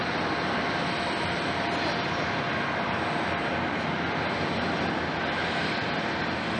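Airbus A350-900 jet airliner's Rolls-Royce Trent XWB turbofan engines running with a steady rush of jet noise and a faint whine over it.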